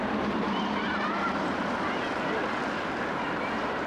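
Outdoor street ambience: a steady wash of wind and traffic-like noise with faint, distant voices of people.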